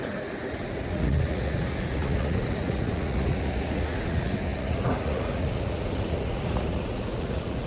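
Steady rumble of passing road traffic, with a short knock about four and a half seconds in.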